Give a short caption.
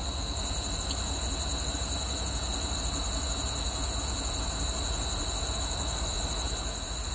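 Low rumble of Norfolk Southern train 296's approaching diesel locomotives, an AC44C6M and an SD70ACe, not yet in sight.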